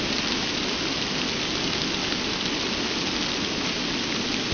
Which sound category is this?
Soundscapes > Nature